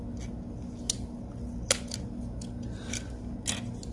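Several short, sharp clicks and snips of small hand tools working on a phone during a battery replacement, the loudest about two seconds in.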